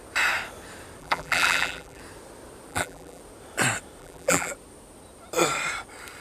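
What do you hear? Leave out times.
A man's ragged breathing in despair: several separate gasps and sighs, a few with a short falling catch in the voice, like a man weeping after praying to die.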